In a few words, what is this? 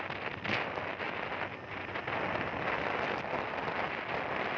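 wind noise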